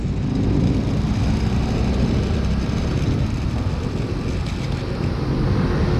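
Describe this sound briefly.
Motorcycle riding in city traffic: its engine running steadily under wind and road noise, with the engines of other vehicles close by.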